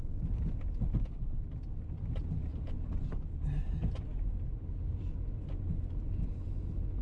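Road and engine noise inside the cabin of a moving car: a steady low rumble, with scattered light clicks and a brief higher sound about halfway through.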